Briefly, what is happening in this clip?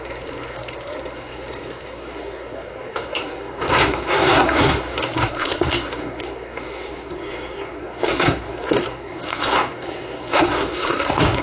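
Wooden spoon beating thick egg-and-flour dough by hand in a stainless steel pot.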